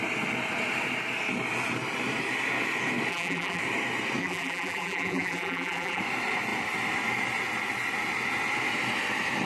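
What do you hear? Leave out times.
A gas torch flame burning with a steady hiss, as used for melting gold.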